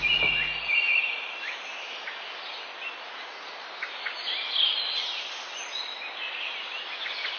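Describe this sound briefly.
Small birds chirping and calling at irregular intervals, several short calls overlapping, over a faint steady hiss of outdoor background noise.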